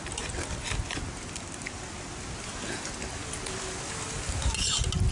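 Eating at a table: scattered light clicks and clinks of spoons against plates and bowls, with a louder rustling burst and low rumble about four and a half seconds in.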